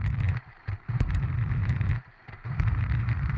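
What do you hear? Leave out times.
Close-up rumble of small wheels rolling on coarse track asphalt, steady and deep.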